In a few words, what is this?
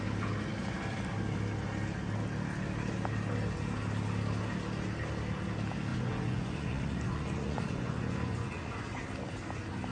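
hum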